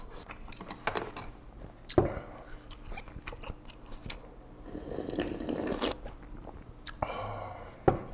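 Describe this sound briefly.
Close-miked eating sounds: chewing and biting on rice and grilled fish, with scattered sharp clicks of chopsticks against bowls and dishes.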